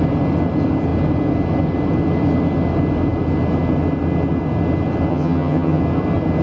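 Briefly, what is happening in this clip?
Steady cabin noise of a Boeing 737 in flight, heard from inside the cabin: the jet engines running and rushing air, with a thin steady high tone on top.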